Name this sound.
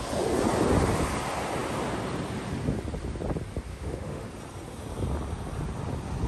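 ocean surf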